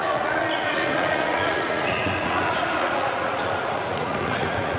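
Young futsal players shouting in a reverberant sports hall, with the ball kicked and bouncing on the wooden court a couple of times.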